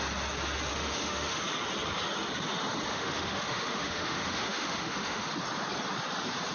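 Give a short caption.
Boeing 737-800's CFM56-7B turbofan engines at takeoff thrust through the takeoff roll and liftoff: a loud, steady, even roar.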